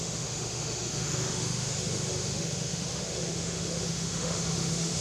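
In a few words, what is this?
engine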